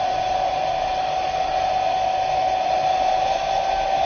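Hair dryer running steadily: an even whine from its motor over rushing air, used to warm double-sided adhesive so it grips better.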